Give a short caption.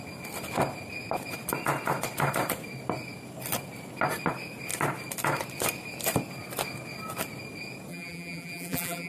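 A large steel knife chopping green chillies on a wooden cutting board.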